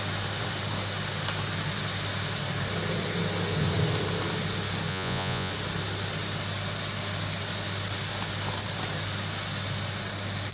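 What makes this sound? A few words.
deep frying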